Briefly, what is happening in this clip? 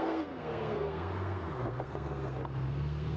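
Performance car engines revving hard as cars pull away one after another.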